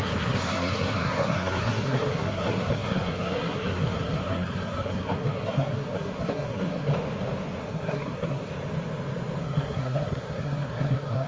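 The SL Taiju steam-hauled passenger train's coaches rolling across a steel truss bridge: a steady, deep rumble of wheels on the rails that slowly fades as the last coaches leave the bridge.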